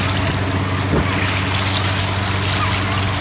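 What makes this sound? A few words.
ferry engine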